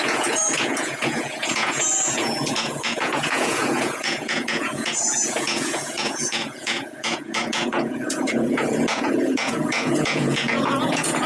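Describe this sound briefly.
Wooden mallet striking a wood-carving chisel as it cuts into a wooden door panel, a quick irregular run of sharp taps.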